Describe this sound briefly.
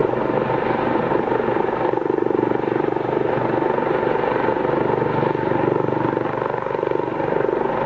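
US Coast Guard HH-65 Dolphin helicopter in flight, its turbine and rotor sound running steadily. Several held tones slowly shift in pitch as it passes.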